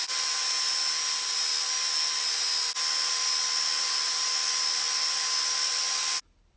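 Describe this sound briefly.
Electric sander running steadily with a wooden piece held against it, with two momentary dips.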